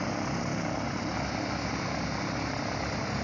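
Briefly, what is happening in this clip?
B-17 Flying Fortress's Wright Cyclone nine-cylinder radial engine starting.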